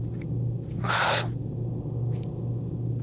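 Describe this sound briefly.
A person's breathing between lines.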